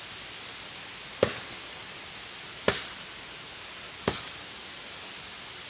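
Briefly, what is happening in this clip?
Heavy tarp fabric rustling and flapping as the shelter is lifted and shaken out.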